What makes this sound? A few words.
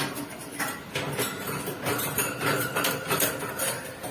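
cockatiel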